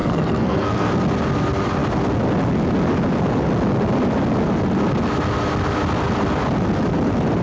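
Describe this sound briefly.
Open-cockpit ultralight aircraft in flight: its engine running under heavy wind rushing over the microphone.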